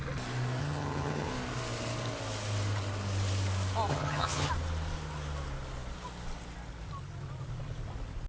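Dinghy outboard motor running under way, its pitch stepping up and down with the throttle and falling off as the boat slows alongside. Wind buffets the microphone, and the sound drops away suddenly about a second before the end.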